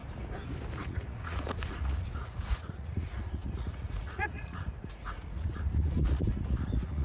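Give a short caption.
Wind rumbling on the microphone.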